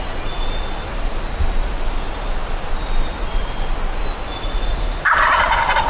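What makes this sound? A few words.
turkey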